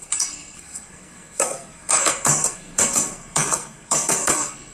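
Upturned stainless steel bowl knocked and tapped on a ceramic plate to loosen and turn out set halwa: about a dozen sharp metallic knocks, a couple near the start and then quick runs of two or three from about one and a half seconds in.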